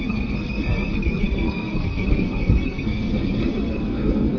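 Door-closing warning on a Thameslink Class 700 train: a rapid run of high beeps that stops near the end, signalling that the doors are about to shut before departure. A steady low rumble from the standing train runs underneath.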